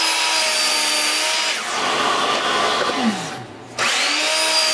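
Miter saw motor spinning up to a steady whine and cutting through a cedar post, then winding down with a falling pitch about three seconds in. It starts again about four seconds in for a second cut.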